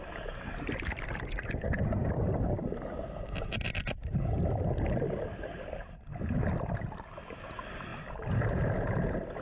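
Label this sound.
underwater water noise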